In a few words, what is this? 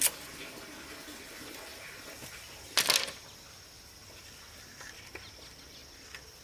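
wood chopping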